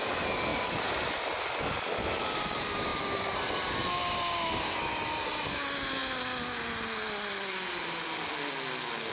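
Zip line trolley's pulley wheels whining along the steel cable, with a steady rush of wind. The whine falls steadily in pitch as the rider slows toward the landing platform.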